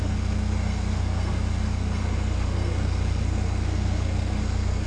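Peugeot 306 GTi-6's 2.0-litre four-cylinder engine idling with a steady, even low hum.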